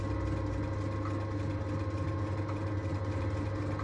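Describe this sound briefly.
Flatbed sewing machine running steadily as it stitches a leather boot upper, its motor humming at an even pitch throughout.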